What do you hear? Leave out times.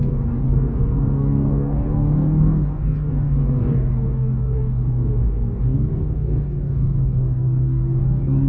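Volkswagen Golf GTI TCR's turbocharged 2.0-litre four-cylinder engine running hard at lap pace.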